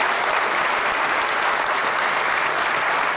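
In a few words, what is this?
audience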